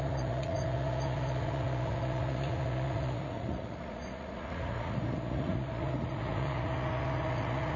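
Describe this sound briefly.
John Deere excavator's diesel engine running steadily.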